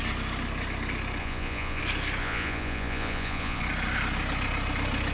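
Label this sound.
van engine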